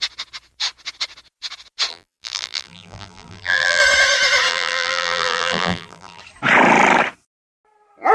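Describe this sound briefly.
A run of different animal sounds.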